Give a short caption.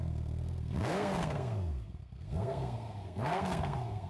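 Honda CBR650F inline-four motorcycle engine, fitted with an Akrapovic full-system exhaust, catching and flaring.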